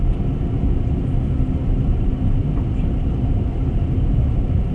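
Passenger train running, a steady low rumble of wheels on rails heard from inside the carriage.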